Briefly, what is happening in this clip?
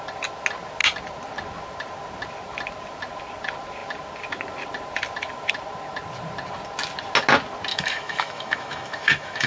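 Light clicks and ticks of a plastic toy-car chassis and its small circuit board being handled and worked loose by hand, with a few sharper clicks, over a faint steady hum.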